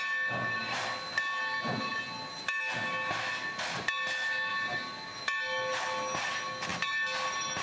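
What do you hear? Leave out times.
Mikado-type steam locomotive pulling away.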